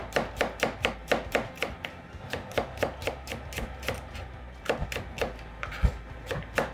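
Chef's knife slicing garlic cloves on a cutting board: a steady run of quick knife taps on the board, about four or five a second.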